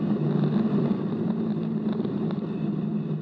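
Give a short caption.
Off-road buggy engine running steadily under way, heard from a camera mounted on the buggy's roll cage.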